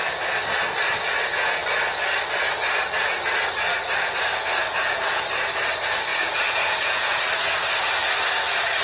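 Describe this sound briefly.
Toy steam train running on three-rail track, with the Sound-O-Power board in its Marx 2731 tender giving a steady hissing steam sound.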